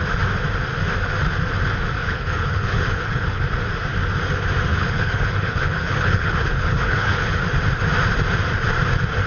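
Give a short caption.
Motorcycle riding at steady road speed: the engine running evenly under a constant rush of wind on a helmet-mounted microphone.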